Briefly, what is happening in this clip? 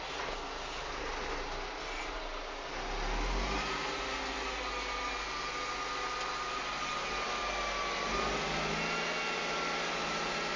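Deutz-Fahr M410 tractor running on the move, heard from inside the cab.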